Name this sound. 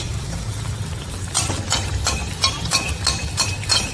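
spoon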